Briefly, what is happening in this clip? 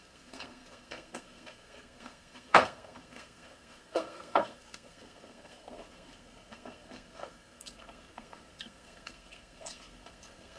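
Small ceramic pot lid and wooden chopsticks clinking and tapping as they are handled and set down on a countertop.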